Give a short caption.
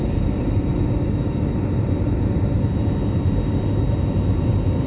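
Steady jet engine and airflow noise heard inside the cabin of an Airbus A321neo climbing out after takeoff: an even low rumble with a faint steady whine above it.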